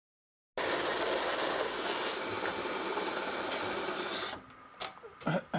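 Vertical milling machine's end mill cutting an aluminium bar: a loud, dense, steady cutting noise that starts suddenly about a second in and stops about four and a half seconds in. A few short sounds falling in pitch follow near the end.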